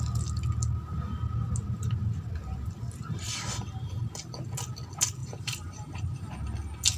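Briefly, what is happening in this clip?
Wet squelching and sticky clicks of fingers mixing runny dal into rice on a steel plate.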